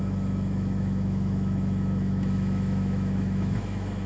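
Invacare Perfecto oxygen concentrator's twin-piston compressor running with a steady mains hum. Near the end a click and a sudden rush of air: the valve switching the sieve beds over.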